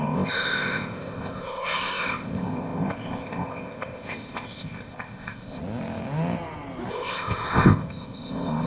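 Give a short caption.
Puppies yelping and squealing in rough play.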